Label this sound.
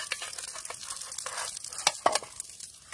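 cooking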